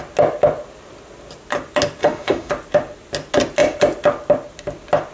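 Spatula knocking against the side of a sourdough starter container while flour and water are stirred into the starter, about four sharp clicks a second with a short pause just under a second in.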